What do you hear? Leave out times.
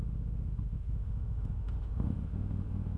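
Harley-Davidson Softail Deluxe's V-twin engine running under way, heard from the rider's seat.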